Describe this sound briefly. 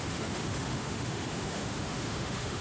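Whitewater river rapids rushing over boulders: a steady, dense roar of churning water.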